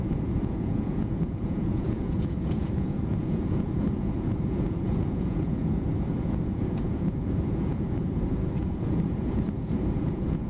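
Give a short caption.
Steady low rumble of a Boeing 737-400's CFM56 jet engines and airflow heard inside the passenger cabin, running evenly without spooling up or down.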